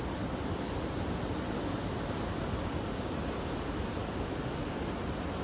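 Ocean surf breaking on a beach: a continuous, even rush of waves with no single crash standing out.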